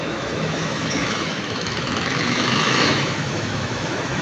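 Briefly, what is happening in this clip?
Water-well drilling rig running.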